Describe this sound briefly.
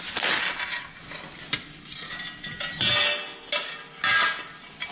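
Paper wrapping rustling and crinkling as a metal stove leg is unwrapped, with sharp clinks of the leg knocking against a granite countertop several times.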